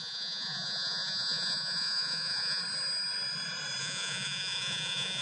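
Army helicopter flying overhead: a steady high-pitched turbine whine over the noise of the rotor, its pitch drifting slowly.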